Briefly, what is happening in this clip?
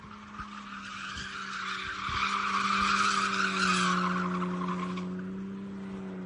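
Rear-drive sedan doing donuts: tyres screeching in three long spells while the engine is held at steady revs.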